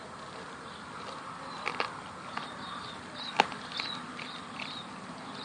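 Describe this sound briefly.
A golden retriever chewing a whole raw rabbit with the fur on: a run of sharp crunches and clicks of teeth on the carcass.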